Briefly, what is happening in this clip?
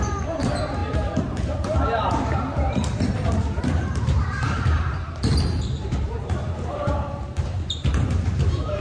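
A basketball bouncing again and again on an indoor gym court during a pickup game, with players' voices calling out throughout. The sounds carry in a large hall.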